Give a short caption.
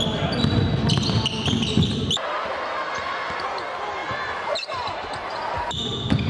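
Basketball game sound in a gym: a ball bouncing on the court amid voices.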